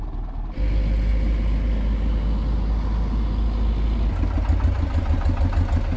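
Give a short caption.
Diesel engines running steadily, including a wheel loader raising a trailer.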